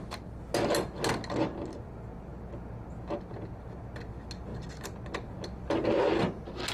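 Small steel nuts and screws being threaded and handled by hand on a gearbox bracket: scattered sharp metal clicks and taps, then two longer rubbing, scraping sounds near the end.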